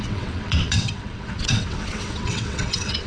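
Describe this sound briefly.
Metal spoon and fork clinking now and then against a ceramic rice bowl and plates at a meal, over a low steady hum.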